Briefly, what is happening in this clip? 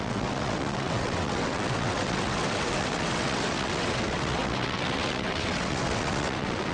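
Wind rushing over the microphone of a moving motorcycle, with the engine running underneath.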